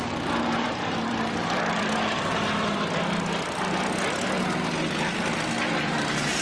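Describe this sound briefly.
Lockheed P-38 Lightning's twin Allison V-12 engines running in a low fly-past, with steady engine tones.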